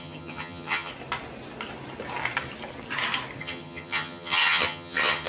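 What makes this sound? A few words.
toys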